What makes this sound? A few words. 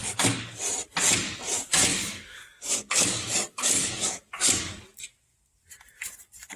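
cable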